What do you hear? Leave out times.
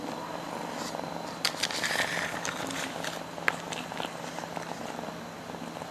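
Tabby kitten purring steadily right at the microphone, with short crackly rustles of fur rubbing against it.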